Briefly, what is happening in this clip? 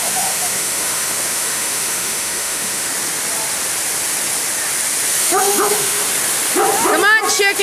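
Steady rushing of a waterfall throughout.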